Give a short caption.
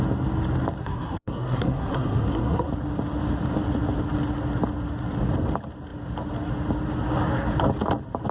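Inside a moving road vehicle: a steady engine hum under rushing road and wind noise that swells and fades.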